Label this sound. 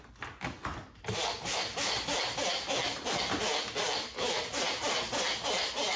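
spray bottle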